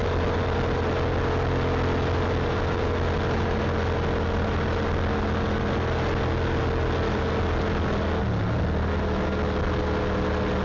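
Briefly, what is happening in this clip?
Yamaha TRX850's 849 cc parallel-twin engine under hard acceleration.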